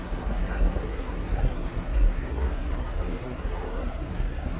mettmann, talstraße, einkaufscenter, rolltreppe
in einkaufspassage, morgens, leere kleine rolltreppe
soundmap nrw: social ambiences/ listen to the people - in & outdoor nearfield recordings